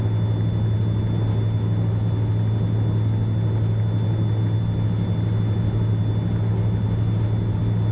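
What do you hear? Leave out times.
Diesel-electric freight locomotive engine running steadily: a loud, even low drone with a faint steady high tone above it.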